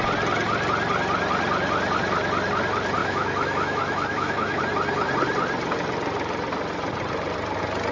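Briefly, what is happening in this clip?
Vehicle engine sound running steadily.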